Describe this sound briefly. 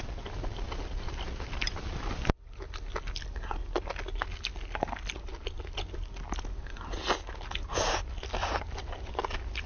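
Close-miked chewing and crunchy bites of a rice bowl topped with fried pieces, egg and shredded potato, in irregular clusters, with a spoon scraping and clicking in the bowl. A steady low hum runs underneath.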